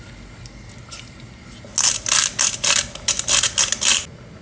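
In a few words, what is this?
frying food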